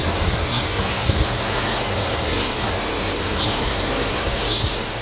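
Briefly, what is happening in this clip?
Steady outdoor background noise with a few faint high chirps.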